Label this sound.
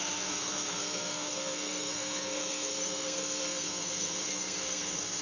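sawmill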